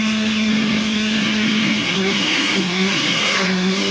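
Portable fire pump's engine running at high revs, its pitch holding steady and then dropping a little and wavering from about halfway through, as it pumps water into the hoses during a firefighting competition attack.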